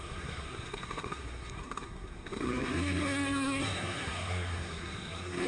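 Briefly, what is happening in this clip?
Honda dirt bike engine revving up and down as it is ridden around a motocross track, heard from the rider's helmet camera.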